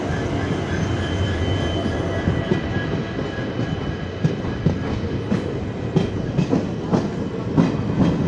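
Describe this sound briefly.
Train running alongside a line of diesel locomotives.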